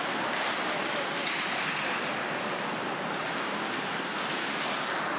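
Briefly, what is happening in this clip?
Echoing din of an ice hockey game in a rink: spectators' voices mixed with skating and play noise, cut by repeated sharp knocks of the puck and sticks against the boards.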